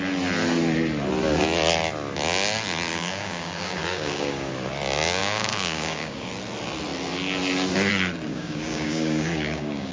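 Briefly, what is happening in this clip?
Several dirt-track racing motorcycle engines revving hard and overlapping, their pitch climbing and dropping again and again.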